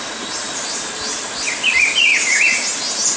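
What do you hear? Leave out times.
Outdoor wildlife ambience.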